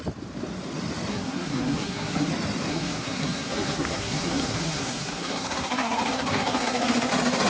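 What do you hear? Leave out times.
Narrow-gauge steam locomotives at work.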